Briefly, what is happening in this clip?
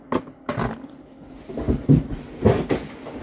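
Rummaging through a box of packaged goods.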